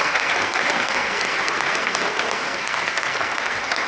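Audience applauding, many scattered claps slowly dying away.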